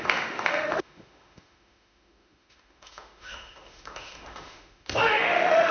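Rhythmic crowd clapping stops abruptly about half a second in. A quiet hall follows, with a few light ticks of a table tennis ball on table and bats. About four and a half seconds in, loud crowd noise comes in suddenly.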